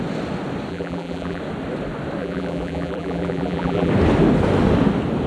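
Ocean surf washing against rocks, with wind buffeting the microphone; the wash swells louder a little past the middle.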